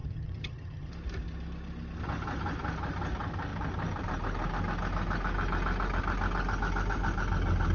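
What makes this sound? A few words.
winch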